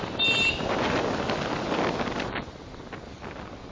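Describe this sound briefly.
Wind buffeting the microphone of a camera on a moving scooter.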